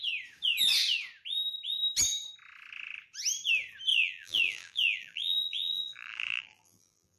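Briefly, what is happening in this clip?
Canary singing: fast runs of whistled notes sliding down in pitch, broken by short buzzy notes.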